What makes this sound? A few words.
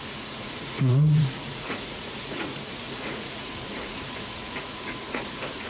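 sizzling meat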